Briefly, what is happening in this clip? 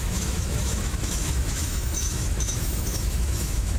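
Freight cars of a CSX local train, covered hoppers and tank cars, rolling past close by: a steady loud rumble of steel wheels on rail, heaviest in the low end, with many small clicks and rattles.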